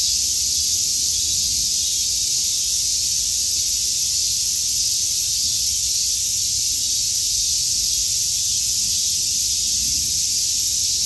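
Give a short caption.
A dense chorus of summer insects: a steady, unbroken high-pitched shrill hiss that does not pause or change.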